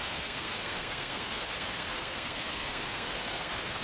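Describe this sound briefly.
Loud, unchanging static hiss like white noise, brighter in the high range, with no engine, motor or wind rise and fall in it.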